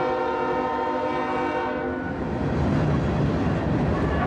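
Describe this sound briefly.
Loaded freight train of tank cars rolling past, wheels clicking over the rail joints, while a diesel locomotive horn sounds the long-long-short-long grade-crossing signal.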